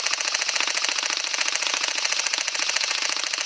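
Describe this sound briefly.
A&K full-metal M60 airsoft electric gun firing BBs in one long, continuous full-auto burst, its motor and gearbox cycling rapidly. The rate of fire shifts as the rate-of-fire adjusting knob under the barrel is turned.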